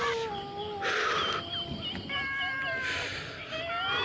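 Dogs howling at a distance: long, drawn-out, slightly wavering howls, one sliding down in pitch over the first second, then several overlapping held howls from about halfway. A short burst of noise comes about a second in.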